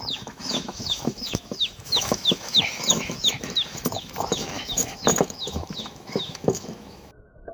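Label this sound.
bird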